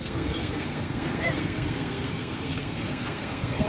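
Murmur of a crowd's voices over street traffic, with a car driving up and stopping close by. Faint scattered talk runs throughout, and a voice grows clearer near the end.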